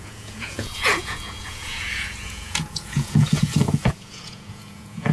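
A few people laughing quietly, with soft giggles early on and a short run of low chuckles about three seconds in.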